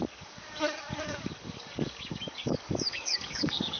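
A fly buzzing past briefly about a second in, with short falling bird chirps near the end and scattered soft low thumps.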